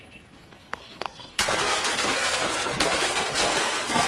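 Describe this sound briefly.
A big water splash, a body plunging into a pond.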